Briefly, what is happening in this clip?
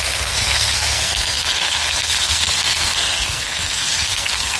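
Sardines frying in a pan over a wood fire.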